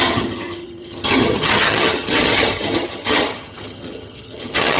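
Thin sheet steel being rolled and slid by hand over a steel pipe anvil, scraping and rubbing against the pipe in a series of swishes, the loudest about two seconds in and near the end.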